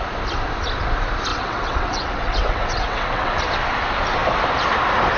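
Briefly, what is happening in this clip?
KiHa 40-series diesel railcar approaching a station.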